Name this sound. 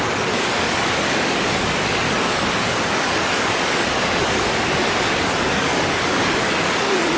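wind noise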